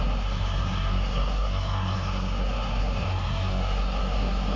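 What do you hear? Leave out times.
Lamborghini 874-90 tractor's diesel engine running steadily under load as it pulls a plough through wet, heavy soil.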